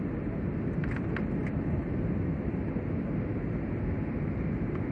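Steady roar of a jet airliner's engines and rushing air, heard from inside the passenger cabin in flight.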